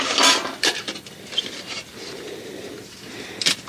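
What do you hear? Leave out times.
Stainless steel folding wood-burning camp stove taken from its cloth pouch and unfolded, its thin metal panels clinking and clattering as they are slotted together.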